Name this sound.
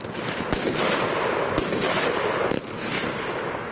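firework cake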